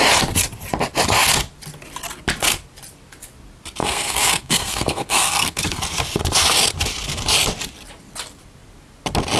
Sound effects > Objects / House appliances
Paper Scissors
Cutting a piece of paper with scissors and dropping the pieces on a laminate floor. Recorded via Zoom H2n, mid/side mode, in a small room.